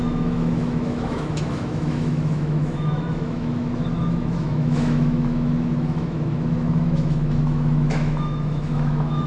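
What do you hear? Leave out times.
Grocery store ambience: a steady low mechanical hum with scattered light knocks and clicks.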